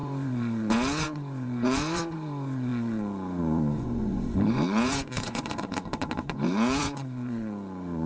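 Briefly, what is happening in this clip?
De-catted BMW F80 M3 with its S55 twin-turbo inline-six free-revving with the exhaust valves open: a series of sharp throttle blips, each rising quickly and falling back.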